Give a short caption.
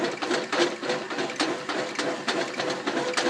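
Boring bar in a milling machine spindle cutting built-up weld in a steel plow linkage bore: a fast, uneven rattling chatter over a steady whine. The spindle is turning faster than the machinist would like.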